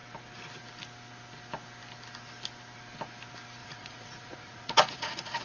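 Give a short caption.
Sharp pencil point tapping and pressing onto a wooden base through the holes of a small circuit board: a few faint light ticks.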